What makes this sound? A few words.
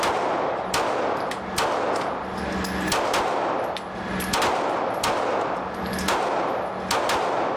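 pistol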